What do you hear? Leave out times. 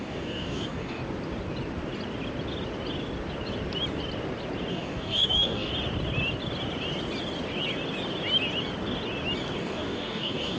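Heavy surf breaking in a steady low wash.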